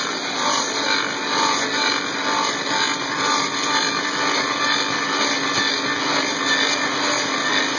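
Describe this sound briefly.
Belt-driven Klotz lathe running steadily while turning a wooden axe handle: a steady hum under a continuous rasp of the cutter on the wood.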